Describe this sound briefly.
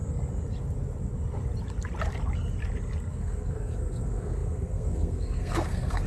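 A gill net being hauled by hand out of shallow pond water: light splashes and drips.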